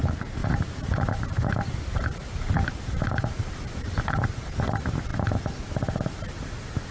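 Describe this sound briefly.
Footsteps on a concrete path picked up by the camera carried by the walker.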